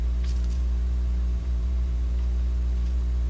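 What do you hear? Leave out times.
Steady electrical mains hum, a low buzz that does not change.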